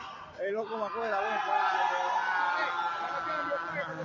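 Spectators' voices shouting over one another, getting loud about a second in and staying loud until near the end.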